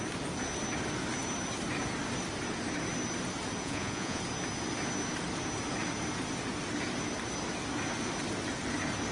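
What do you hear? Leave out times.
Fully automatic chocolate bar packing line running: the steady mechanical whir and clatter of the horizontal flow-wrapping machine and its conveyors, with a few faint ticks scattered through it.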